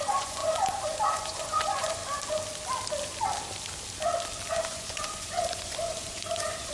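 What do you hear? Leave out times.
A pack of beagles baying together on a rabbit track, many overlapping howling calls without a break. Scattered light ticks of frozen rain hitting a coat.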